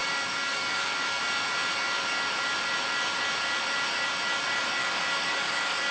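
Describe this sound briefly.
Bosch heat gun running steadily.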